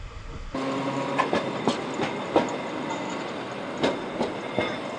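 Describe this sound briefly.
Sapporo streetcar running along street-level track, its wheels knocking out a string of sharp clacks over rail joints and crossings.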